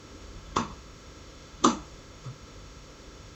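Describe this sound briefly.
European hornet working its mandibles at the wall's edge: about six faint, sharp clicks at irregular intervals over near silence.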